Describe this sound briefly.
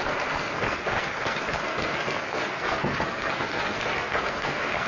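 Audience applauding.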